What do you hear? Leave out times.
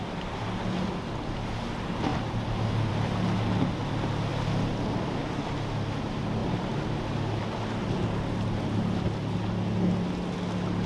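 Waves and wind noise at an inlet.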